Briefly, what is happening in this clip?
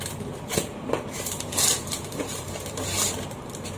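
Table knife scraping butter onto a piece of crusty homemade bread: many short, irregular scratches and taps of the blade against the crust and crumb.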